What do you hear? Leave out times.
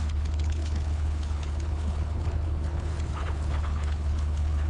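Excavator's diesel engine running steadily under load, with brush and branches crackling and snapping as they are grabbed and crushed.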